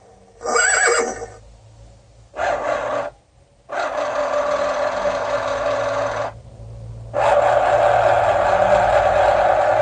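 Excalibur Phantom Force chess computer's motor-driven magnet carriage under the board whirring in several runs, one short, then two longer runs of two to three seconds each and a short one near the end, over a steady low hum, as it drags the captured white knight off the board and slides the black pawn into its square.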